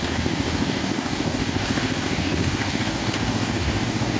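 A small engine idling steadily, with a fast, even chugging.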